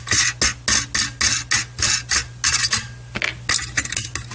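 Adjustable wrench loosening the nut of a coaxial connector on a metal instrument case: quick metal clinks and scrapes, about four a second, as the wrench jaws are reset and turned on the nut.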